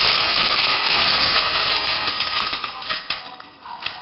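Water hitting hot oil and whole spices in a steel pot: a loud sizzle and hiss as it flashes to steam, thinning into scattered crackles and pops that die away over about three seconds.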